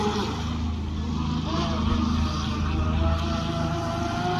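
Ansmann Pike radio-controlled speedboat running flat out across the water. Its motor gives a thin whine that rises slowly in pitch through the second half, over a steady low hum.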